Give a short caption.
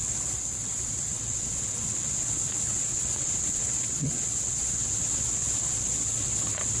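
Steady high-pitched chorus of insects, cricket-like, with a few faint crackles from the campfire.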